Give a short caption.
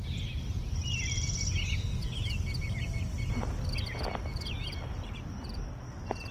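Outdoor ambience of many small birds chirping rapidly.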